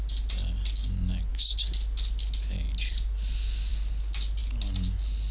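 Typing on a computer keyboard: a run of quick, irregular key clicks as a sentence is typed, over a steady low electrical hum.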